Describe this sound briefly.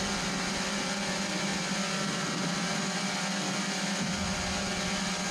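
A steady hum of a large sports hall, broken by a few short knocks.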